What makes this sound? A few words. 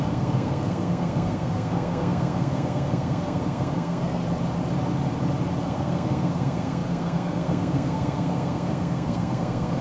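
car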